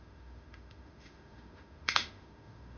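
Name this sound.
tube cap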